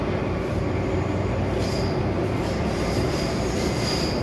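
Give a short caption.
MTR M-Train (Metro-Cammell electric multiple unit) running at speed, heard from inside the car by the doors: a steady loud rumble.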